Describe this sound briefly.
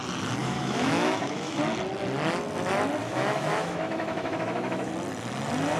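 Several demolition derby cars' engines revving and running at once, their pitch climbing and falling as the cars accelerate and back off, with occasional knocks.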